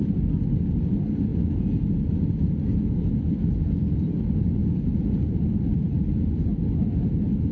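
Steady low rumble of a Boeing 737 airliner's jet engines and rushing air, heard inside the passenger cabin.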